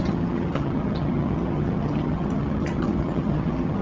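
Close-up wet chewing and sucking of a person eating with her fingers at her mouth, with a few short wet mouth clicks and smacks.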